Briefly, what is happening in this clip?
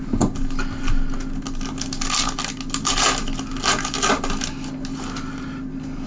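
Foil wrapper of a Topps Gold Label baseball card pack torn open by hand.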